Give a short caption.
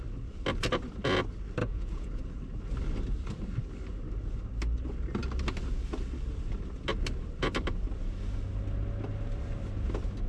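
4x4 vehicle crawling over a rough, rocky mountain trail: a steady low rumble of engine and tyres with frequent irregular knocks and rattles as the body and load jolt over rocks.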